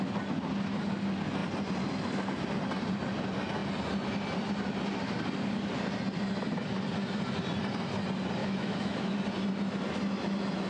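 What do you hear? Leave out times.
Empty double-stack well cars of a freight train rolling past at speed: a steady rumble and clatter of wheels on rail joints, with a constant low hum under it.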